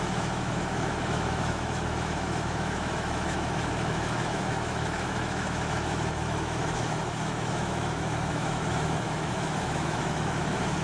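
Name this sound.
travel lift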